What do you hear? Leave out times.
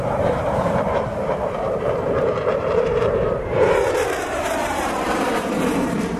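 Aermacchi MB-339 jet of the Frecce Tricolori display team flying overhead, its turbojet running loud and steady, the sound slowly sweeping in pitch as the aircraft passes and turns.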